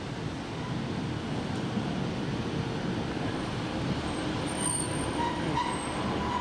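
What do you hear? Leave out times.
A Class 156 Sprinter diesel multiple unit running into the platform.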